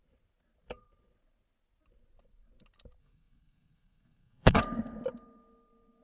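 A single shotgun shot about four seconds in, picked up by a camera clamped to the barrel: a sharp crack with a metallic clang and a ringing tone that hangs on for about two seconds. A lighter metallic click with a brief ring comes about half a second in.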